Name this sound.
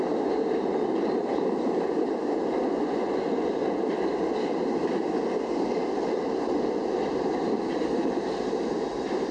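subway train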